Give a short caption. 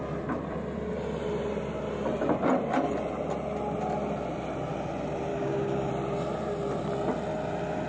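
Tata Hitachi EX200LC hydraulic crawler excavator working: its diesel engine runs steadily, the pitch sagging and rising as the hydraulics take load while the bucket digs and dumps soil, with a few short knocks.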